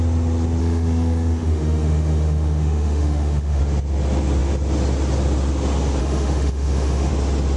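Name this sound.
airplane engine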